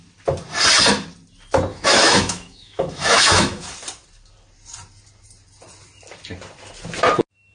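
Handmade Krenov-style wooden scrub plane with a scrub blade shaving a board held in a bench vise: four strong strokes about a second apart, then lighter strokes and a sharp knock just before the sound cuts off.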